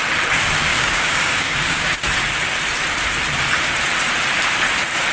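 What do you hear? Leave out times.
Heavy rain falling steadily on clay-tiled roofs and a wet concrete yard: a dense, even hiss with no let-up.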